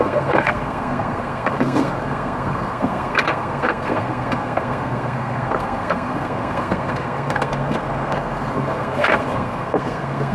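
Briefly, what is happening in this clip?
Hard plastic phone dock and console trim knocking and clicking as the dock is worked by hand into the console opening. A handful of sharp, separate clicks and knocks come over a steady faint hum.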